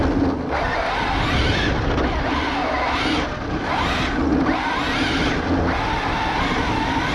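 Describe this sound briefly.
Arrma Infraction 6S RC truck running hard on asphalt, its brushless motor and drivetrain whining over rough tyre and road noise, picked up by a camera mounted on the truck.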